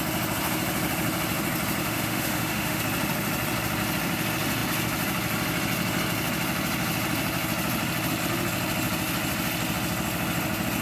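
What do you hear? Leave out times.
Engine of a concrete mixer with hoist running steadily at a construction site.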